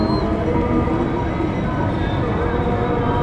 Soundscapes > Urban
Loud India (Flower Please) Uttranchal India Rishikesh Swargashram
Hinduism, bells, Hindu